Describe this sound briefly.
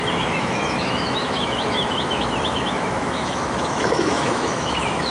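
Songbirds singing in repeated chirps and trills.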